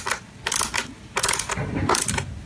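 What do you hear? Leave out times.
Ratcheting hand screwdriver driving a screw through a white plastic fitting into a cabinet panel.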